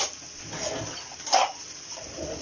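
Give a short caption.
Ground pork frying in a pan with a faint, steady sizzle.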